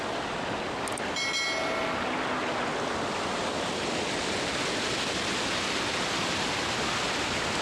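Steady rush of a small waterfall cascading over rocks into a pool. About a second in, a brief sound with a few clear tones rises above the rush.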